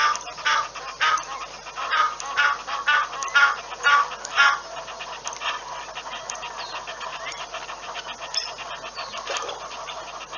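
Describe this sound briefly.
Wild birds calling.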